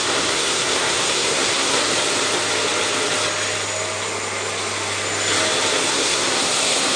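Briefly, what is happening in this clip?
Canister vacuum cleaner running steadily with its nozzle worked over a Newfoundland dog's thick coat.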